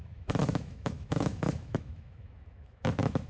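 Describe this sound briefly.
Aerial fireworks shells bursting overhead in a daytime display.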